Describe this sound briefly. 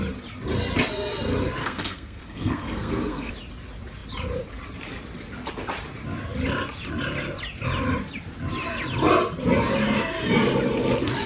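A group of pigs feeding together at a trough, grunting and chewing, with a few sharp knocks.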